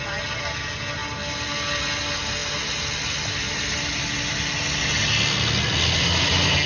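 Goosky S2 electric RC helicopter in flight, its motor and rotor giving a steady whine of several pitches. A rushing noise swells and grows louder near the end.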